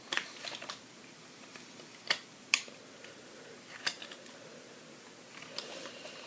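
Toy packaging being handled: a scattering of sharp plastic clicks and taps, the loudest two about two and two and a half seconds in, with a faint rustle near the end.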